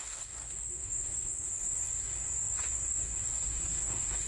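Steady high-pitched insect chorus, a continuous cricket-like chirring, over a low rumble.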